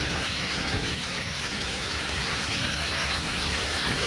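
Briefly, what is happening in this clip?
Hailstorm: hail and heavy rain pelting down in a loud, steady hiss, with a low rumble underneath.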